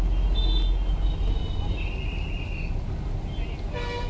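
Busy outdoor street noise: a steady low rumble with faint distant voices and calls, and a brief horn toot near the end.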